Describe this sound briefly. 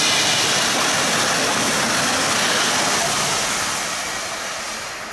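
A PKP Intercity ED160 (Stadler FLIRT) electric multiple unit passes.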